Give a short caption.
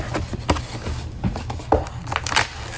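A cardboard trading-card booster box being opened by hand: irregular rustling and scraping of cardboard and wrapping, broken by several sharp clicks and snaps.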